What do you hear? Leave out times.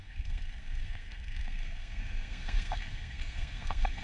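Mountain bike descending a dirt trail at speed: wind rumble buffeting the camera microphone and the hiss of knobby tyres rolling over loose dirt, with frequent sharp clicks and rattles from the bike's chain and frame over bumps.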